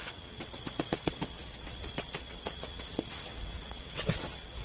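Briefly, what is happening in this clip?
A steady high-pitched drone of insects, likely crickets, runs throughout.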